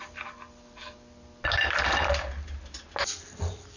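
Kitchen cooking sounds from a stainless-steel pan and metal spoon: faint light ticks, then a loud noisy rush lasting about a second, and a sharp clink about three seconds in.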